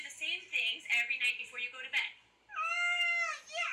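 High-pitched Sesame Street character voices from a television, followed by one long drawn-out high-pitched call about three seconds in.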